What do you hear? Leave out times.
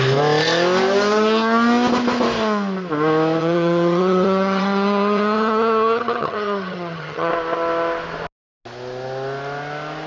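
Renault Clio RS III's 2.0-litre four-cylinder through an R3 exhaust, accelerating hard past in several runs.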